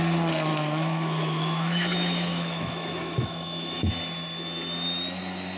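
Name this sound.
model airplane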